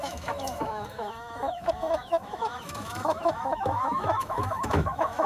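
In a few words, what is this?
chicken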